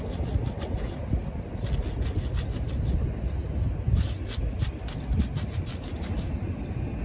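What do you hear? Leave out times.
Black Shiba Inu digging in dry, gravelly dirt.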